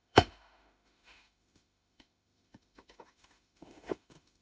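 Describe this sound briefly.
Rhythmic chopping with a blade.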